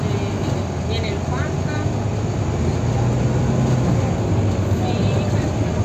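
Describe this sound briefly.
Volvo B9TL double-decker bus under way, heard from inside the passenger cabin.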